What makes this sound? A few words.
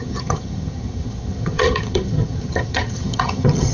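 rifle stock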